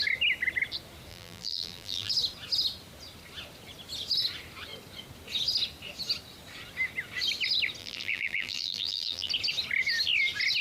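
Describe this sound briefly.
Birds chirping: rapid, overlapping short chirps in bursts, with brief lulls between them.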